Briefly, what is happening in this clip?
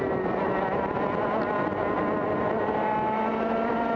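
TKM two-stroke kart engine running flat out, heard on board, its pitch climbing as the kart accelerates.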